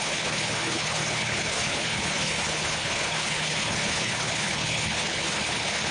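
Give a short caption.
Pacer diesel railbus's underfloor engines idling steadily at the platform.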